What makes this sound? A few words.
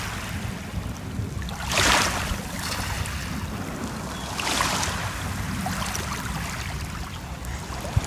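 waves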